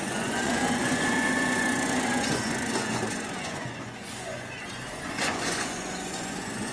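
Automated side-loader garbage truck running its hydraulic lift arm: the engine runs steadily under a pump whine that rises and falls as the arm lowers the emptied cart to the curb. A sharp clatter comes near the end as the arm reaches the next cart, and a high whine rises after it.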